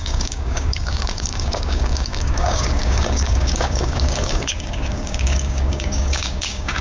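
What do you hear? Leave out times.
Close-up crackling and clicking of a large red shrimp's shell being pulled apart and peeled by hand, in many small irregular snaps, over a steady low hum.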